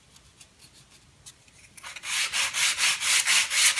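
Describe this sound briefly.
Sandpaper rubbed back and forth over the leading edge of a glider wing in light finishing passes.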